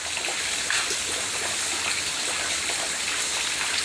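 Creek water running over rocks, a steady rushing hiss, with one short sharp click about a second in.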